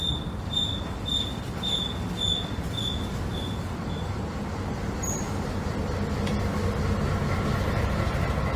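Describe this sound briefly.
Slow freight train rolling past: a continuous rumble of steel wheels on rail.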